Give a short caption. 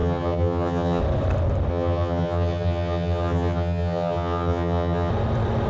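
Car engine and road noise inside the cabin as the car pulls away from a stop, the engine pitch rising as it accelerates.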